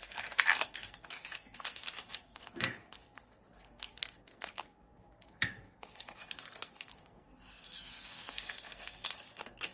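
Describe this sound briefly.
Small plastic bags of diamond-painting drills crinkling and tearing open.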